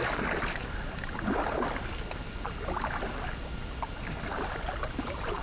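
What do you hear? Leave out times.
Double-bladed kayak paddle strokes.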